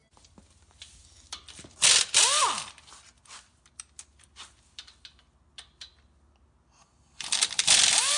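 Air impact wrench loosening the two 16 mm brake caliper bolts: two short bursts of hammering about five seconds apart. Each ends with the air motor whining down in pitch as the trigger is let go, over a steady low hum.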